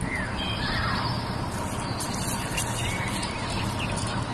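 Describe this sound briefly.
Small birds chirping intermittently in the background, with thin cellophane wrapping crinkling as the wrapped candles are handled.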